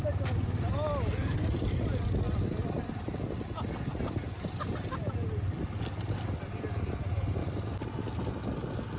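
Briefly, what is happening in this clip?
Motorcycle engine running steadily while riding, with wind rushing over the microphone.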